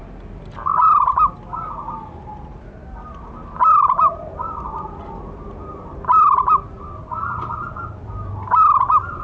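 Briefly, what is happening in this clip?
Zebra dove (perkutut) cooing.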